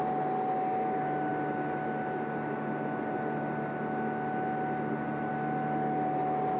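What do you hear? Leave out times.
Electric Sonex Xenos motorglider in powered cruise, heard from inside the cockpit: the electric motor and propeller give a steady whine at two pitches over a constant rush of air.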